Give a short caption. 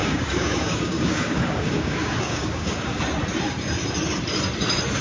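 Freight train of covered hopper wagons rolling past close by: a steady rumble of steel wheels on the rails with rattling and clicking.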